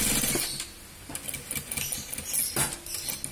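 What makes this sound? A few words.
sewing machine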